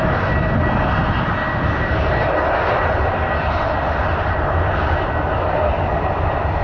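Bombardier Global 7500 business jet's two GE Passport turbofans running at low taxi power as it rolls along the taxiway. It makes a steady rushing jet noise with a high whine held at one pitch.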